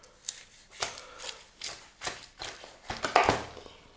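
Large kitchen knife carving through the crisp roasted skin and breast meat of a whole roast chicken on a wooden cutting board. It makes a series of short crackling cuts and knocks about every half second, the loudest about three and a half seconds in.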